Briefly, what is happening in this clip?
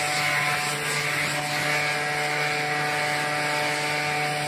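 Hitachi RB24EAP 23.9cc two-stroke handheld gas leaf blower running steadily at high speed, its engine tone over a rush of blown air.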